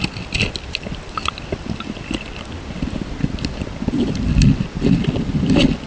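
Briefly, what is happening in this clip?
Underwater sound picked up by a diver's camera.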